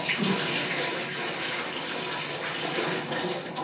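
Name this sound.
water tap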